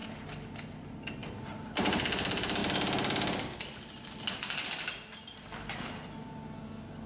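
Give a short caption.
Hydraulic breaker on a Brokk 100 remote-controlled demolition robot hammering into a reinforced-concrete bridge deck. It comes in spells.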